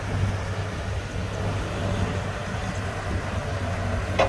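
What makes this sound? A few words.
heavy machinery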